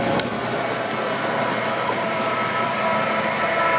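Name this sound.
excavator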